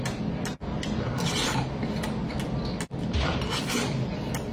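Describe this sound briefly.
A metal spoon clinking and scraping against a clay pot and dishes, in many short light taps.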